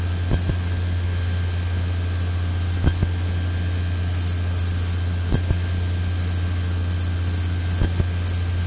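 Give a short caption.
Commuter train running on jointed track: a steady low rumble.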